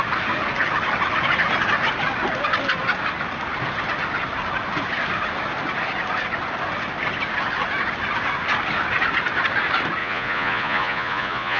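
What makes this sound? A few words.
chicken flock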